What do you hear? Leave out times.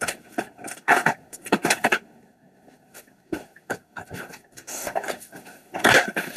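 Cardboard boxes and kit parts being handled and set down on a table: scattered knocks and thuds of cardboard landing and stacking, with stretches of cardboard scraping and packaging rustling.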